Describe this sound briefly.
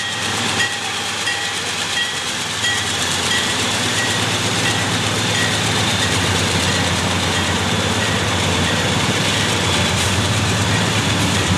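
CSX freight train with GE wide-cab diesel locomotives passing close by, the engines' low rumble building as they go past.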